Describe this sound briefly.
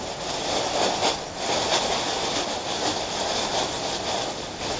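Thin plastic bag crinkling and rustling in irregular bursts as a cat pushes its head into it.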